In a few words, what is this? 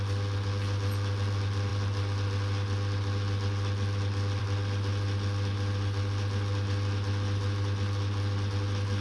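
lathe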